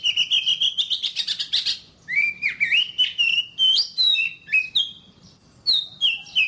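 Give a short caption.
Oriental magpie-robin (kacer) singing loudly.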